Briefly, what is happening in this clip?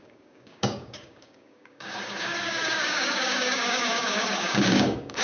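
Cordless drill driving a screw into a wooden joist to fasten a metal electrical box. After a few light handling clicks and a knock.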